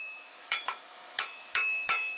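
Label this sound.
hammer on anvil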